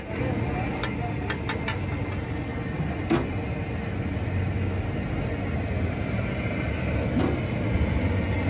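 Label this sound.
cooking utensils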